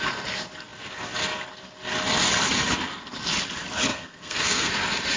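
Garden hose spray nozzle rinsing soap off a Blackstone griddle's steel top: water spray hissing and splashing on the flat plate, swelling and easing as the spray is moved, then cutting off suddenly near the end.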